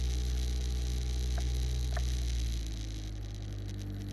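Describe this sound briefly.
Aircraft engine and propeller heard from an onboard camera, running steadily in flight with a strong low rumble.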